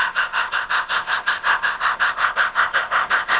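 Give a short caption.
On30 model steam locomotive running with steam sound.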